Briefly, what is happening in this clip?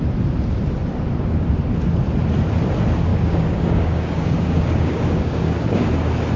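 Large motor yacht running at speed past the microphone: a steady low engine drone under the rushing hiss of its bow spray and wake, with wind buffeting the microphone.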